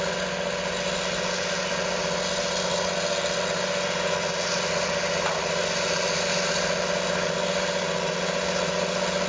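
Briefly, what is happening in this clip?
John Deere 8530 tractor's six-cylinder diesel running steadily under load while pulling a five-shank subsoiler through the soil.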